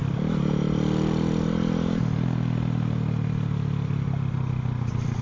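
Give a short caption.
Boom Vader minibike's single-cylinder engine, bored out to 141 cc and fed by a Nibbi carb, running under way, its revs rising and falling several times.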